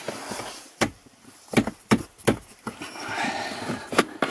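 Sharp knocks and clicks of plywood pieces being handled. About three seconds in, a scraping rub of wood on wood follows as a thin plywood divider is pushed into place in a wooden frame.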